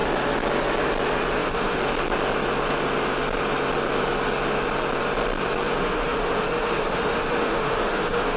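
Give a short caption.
Engine and road noise inside a truck cab cruising at steady highway speed.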